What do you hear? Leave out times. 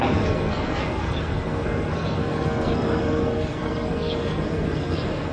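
Airplane passing overhead, its low engine drone fading steadily away.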